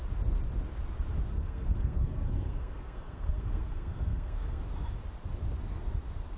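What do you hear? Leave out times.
Wind buffeting the microphone.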